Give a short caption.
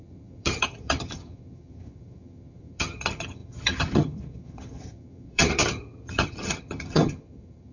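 Glass mason jars of home-canned food being handled on wire pantry shelving, clinking and knocking against each other and the shelves in irregular clanks, some in quick clusters, over a steady low hum.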